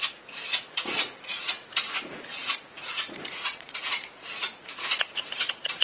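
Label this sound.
clicking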